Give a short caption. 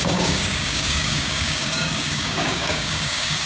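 Chunks of raw chicken sizzling in hot fat in a large black cast-iron pot, a steady frying hiss.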